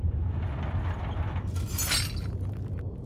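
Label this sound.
excavator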